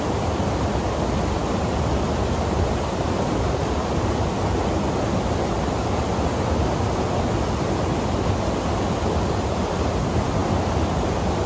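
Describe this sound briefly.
Whitewater rapids pouring over boulders into a rock pool, a steady, unbroken rush of water.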